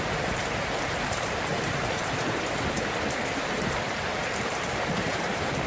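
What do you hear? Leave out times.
Steady rain: an even, continuous hiss of many drops falling, with no break.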